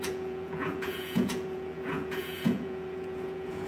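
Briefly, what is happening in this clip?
Mazak Quick Turn Nexus 200 CNC lathe running with a steady hum.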